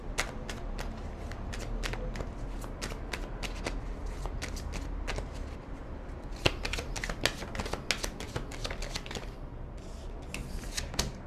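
Tarot cards shuffled by hand: a steady run of soft flicks and clicks as the cards slide against each other. Near the end, cards are laid down on a wooden tabletop.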